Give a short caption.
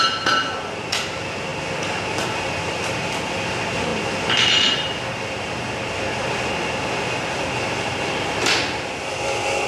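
Blacksmith's hammer striking hot iron on an anvil.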